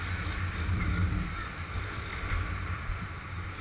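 Motorcycle engine running steadily at low road speed, with wind and road noise on the microphone.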